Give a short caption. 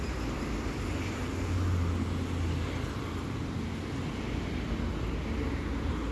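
City buses and street traffic passing: bus engines running and tyres on the road, heard in several short takes cut together, with brief sharp breaks in the sound.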